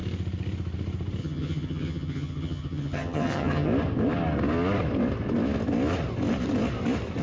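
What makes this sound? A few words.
dirt bike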